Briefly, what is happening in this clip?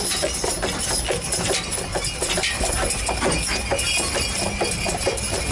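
Hooves of two Belgian draft horses clip-clopping on an asphalt street as they pull a trolley at a walk, over a steady low rumble.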